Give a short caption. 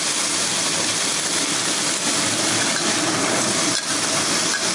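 Broccoli with soy sauce sizzling steadily in a hot carbon steel wok.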